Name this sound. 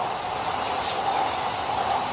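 train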